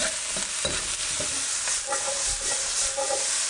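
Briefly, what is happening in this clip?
Diced char siu pork and red bell pepper sizzling in a hot wok, stirred with a metal ladle that scrapes and clinks against the pan at irregular moments.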